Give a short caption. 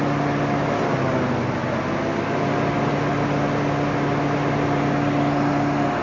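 Sonalika 60 RX tractor's diesel engine running steadily at working speed while powering a forage chopper.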